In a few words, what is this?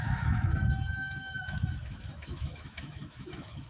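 rooster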